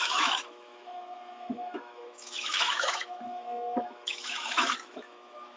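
Kitchen sink tap running in three short bursts, each about a second long, turned on and off in turn.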